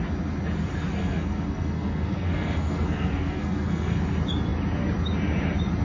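Steady low rumble inside a New York City subway train in a tunnel, with a few short high squeaks about four and a half seconds in.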